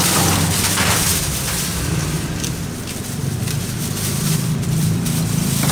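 Steady low mechanical hum, with louder rushing swells at the start, about half a second in, and again near the end.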